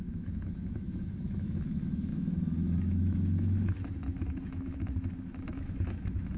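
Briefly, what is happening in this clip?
Car engine and road noise heard from inside the cabin while driving.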